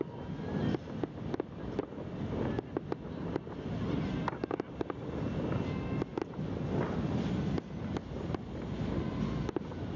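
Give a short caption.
Structure-launched fireworks display.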